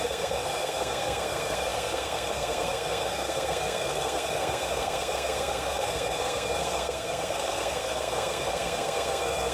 Sound effects > Objects / House appliances
Boiling Water 02
A Rode M5 microphone was placed above an electric kettle containing one liter of water, which was turned on and allowed to begin boiling. The audio was captured using a Zoom H4N multitrack recorder. Then normalized with Audacity.
boiling, electric, hot, kettle, steam, zoom-h4n